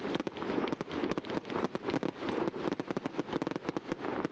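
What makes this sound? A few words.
fireworks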